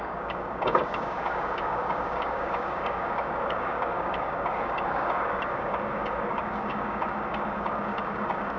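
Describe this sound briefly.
A vehicle engine idling steadily.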